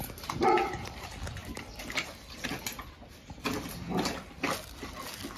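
A large dog eating a whole raw duck, chewing and crunching through it with scattered wet clicks and cracks. There is a short, louder throaty sound about half a second in.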